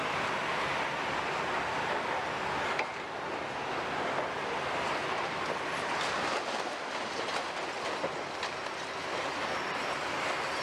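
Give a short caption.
A Hitachi long-reach demolition excavator working, with steady engine and hydraulic noise under the grinding and crunching of masonry and concrete being torn from a building.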